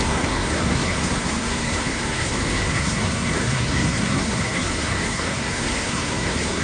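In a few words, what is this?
ambient noise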